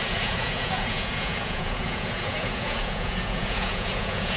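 Steady outdoor background noise, an even hiss with no distinct events.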